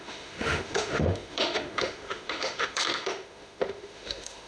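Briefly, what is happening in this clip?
Dholak being tuned: a metal tuning key clicking and scraping on the drum's screw-bolt tensioners, with a few louder knocks among the clicks.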